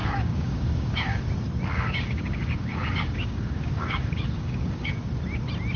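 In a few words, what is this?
animal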